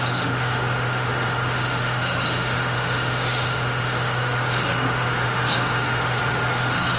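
Airbrush compressor running with a steady hum while the airbrush gives short puffs of spray hiss every second or two, then a longer continuous spray hiss from near the end. The pressure has just been turned back up after the spray began to sound bogged down.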